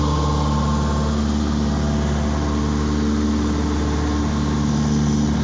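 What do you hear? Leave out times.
Single-engine light aircraft's piston engine and propeller running steadily at takeoff power as the plane climbs out after lifting off, a loud continuous drone with a strong low hum.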